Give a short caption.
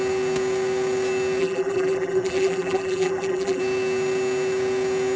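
An electric motor runs steadily at one pitch.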